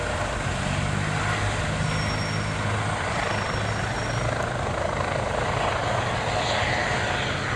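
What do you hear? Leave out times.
Eurocopter EC135T2+ helicopter in a low hover and hover-taxi, its twin turboshaft engines whining and its main rotor and Fenestron shrouded tail rotor making a loud, steady rush.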